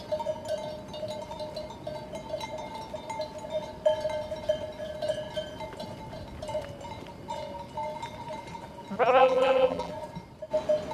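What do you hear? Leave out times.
Sheep bells ringing and clinking on and on as the flock moves.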